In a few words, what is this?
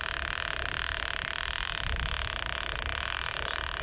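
RC boat motor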